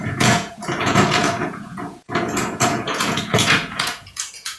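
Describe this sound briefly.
Plastic K'nex rods and connectors clicking and rattling as the model is handled and pieces are snapped together.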